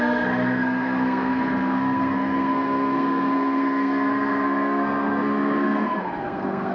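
Motor scooter engine under way, its pitch climbing as it picks up speed, holding steady, then dropping about six seconds in as the throttle eases off.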